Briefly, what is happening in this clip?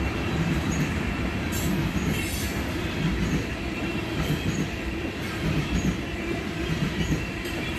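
Tank cars of an oil train rolling past: a steady rumble of steel wheels on rail, with regular clicks as the wheels cross rail joints.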